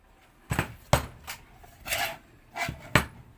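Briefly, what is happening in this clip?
Thin wooden boards being handled and set down.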